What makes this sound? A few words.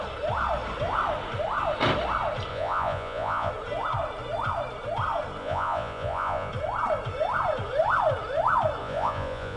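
siren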